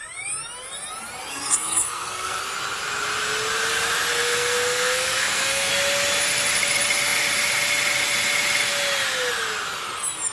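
Water-cooled brushless RC boat motor running free with no propeller on a 4S LiPo: a whine that climbs in pitch over about six seconds, holds steady, then winds down near the end. A couple of brief louder spikes come about one and a half seconds in and shortly before it winds down.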